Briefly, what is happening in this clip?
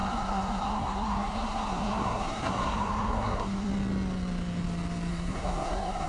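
Sport bike engine heard from onboard, its note rising as it accelerates and dropping back several times through the bends, over a steady rush of wind noise.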